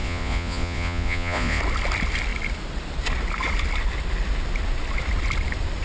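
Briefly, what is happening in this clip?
A hooked trout of about a kilogram thrashing and splashing at the surface beside the bank as it is landed.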